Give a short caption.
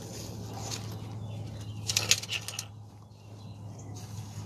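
Light clicks and clinks of a phone camera and hand tools being handled on a concrete floor under a car.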